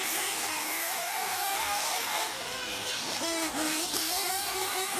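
Several nitro-powered 1/8-scale RC truggies' small two-stroke glow engines racing at once, their high whines overlapping and rising and falling as they rev up and lift off through the corners.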